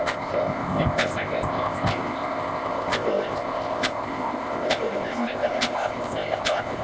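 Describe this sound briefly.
Wheel loader's diesel engine running as the machine works.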